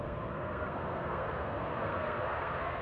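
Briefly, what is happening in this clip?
Four Allison T56 turboprop engines and propellers of a Lockheed C-130H-30 Hercules running during its landing.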